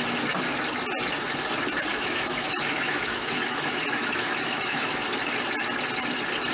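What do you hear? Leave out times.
Brastemp BWK15 top-load washing machine filling its tub with water for the rinse.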